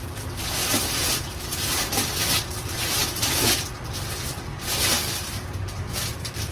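Rustling and light handling noises as goods are rummaged inside a cardboard box and a wrapped package is lifted out, over a steady low hum.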